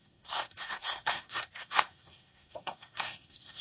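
Scissors cutting through a sheet of grey construction paper in a series of short, irregular snips.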